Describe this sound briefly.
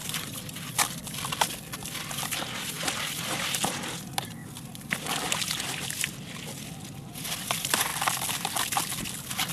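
Crumbly concrete chunks being crushed and crumbled by hand over a metal pan: continuous gritty crunching and crackling.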